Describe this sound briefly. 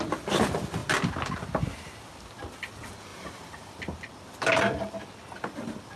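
Scattered light knocks, clicks and a short scrape as glass jars of melted wax and other items are handled and set down on a table.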